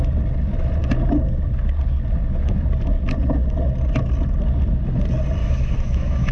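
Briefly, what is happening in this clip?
Mountain bike ridden at race pace, heard from a GoPro: a loud, steady rumble of wind and tyres on the trail, with frequent sharp clicks and rattles from the bike over bumps.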